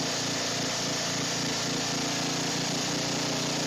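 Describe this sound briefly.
Riding lawn mower's engine running steadily, loud and close.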